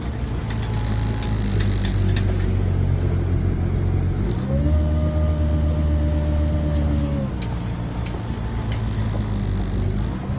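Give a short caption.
Kawasaki Ultra 310LX-S jet ski's supercharged four-cylinder engine running at low speed, its pitch rising and settling back several times as the throttle is opened and eased off.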